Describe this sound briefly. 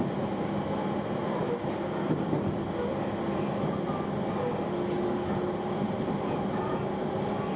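Running noise of a JR East Joban Line electric train heard from inside the passenger cabin.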